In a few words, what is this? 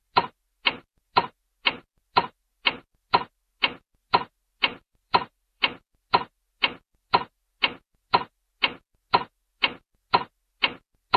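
clock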